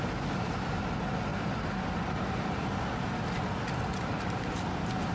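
Steady low rumble of an idling car heard from inside its cabin, with a few light ticks of paper being handled in the second half.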